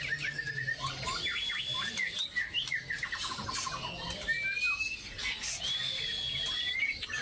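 Male white-rumped shama (murai batu) singing: a varied run of whistles, quick repeated notes and chattering trills, with two long, level high whistles.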